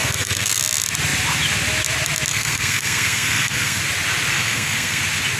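Rustling and crackling of dry twigs and leaves as kittens clamber about in a tree, over a steady hiss, with a few sharp clicks.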